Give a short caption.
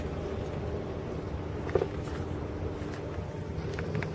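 Engine and road-traffic noise heard from inside a car: a steady low hum with a few brief clicks and knocks.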